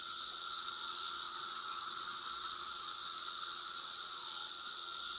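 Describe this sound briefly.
Chorus of many Brood XIII seventeen-year periodical cicadas singing together: a loud, steady, unbroken high hissing whine over a lower steady droning tone.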